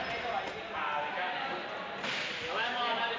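A ball striking with a sharp smack about two seconds in, echoing in a large sports hall, amid young people's voices and shouts.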